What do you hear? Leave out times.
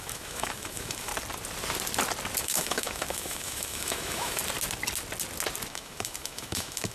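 Small campfire of split kindling crackling, with sharp irregular pops and snaps.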